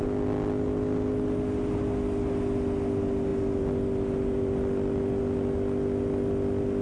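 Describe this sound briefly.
Ducati Scrambler's air-cooled L-twin engine running at a steady freeway cruise, a constant drone with wind rush.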